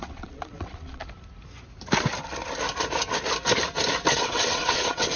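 Soft wet clicks of hands working seasoning into raw meat. About one and a half seconds in, whole crayfish are tossed in a stainless steel pot: a loud, dense rattle and scrape of shells against metal.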